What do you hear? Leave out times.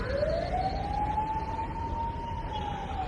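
Police siren in a slow wail.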